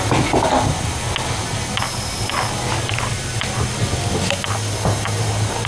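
Kittens' claws and paws clicking and pattering on bare wooden floorboards as they scuffle and scamper, giving irregular sharp ticks with a brief rustle of scuffling about half a second in.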